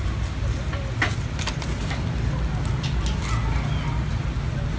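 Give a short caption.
Outdoor ambience with a steady low rumble and a few short, high chirps.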